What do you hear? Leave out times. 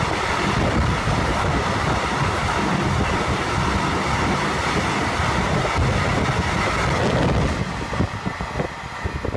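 Class 66 freight locomotive's two-stroke V12 diesel and a train of covered hopper wagons passing through at speed.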